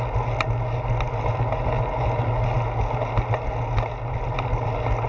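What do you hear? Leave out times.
Steady wind and road rumble on a handlebar-mounted GoPro Hero 4 as a bicycle rolls along a concrete sidewalk, with frequent small clicks and knocks from the bike and mount jolting over the pavement.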